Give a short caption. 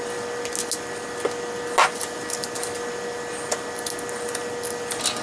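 Scattered light clicks and taps of pliers and small metal parts as a rubber fuel line and inline fuel filter are worked onto a small outboard motor's carburetor.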